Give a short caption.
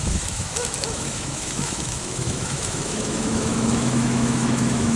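Low surface fire in leaf litter and brush crackling steadily.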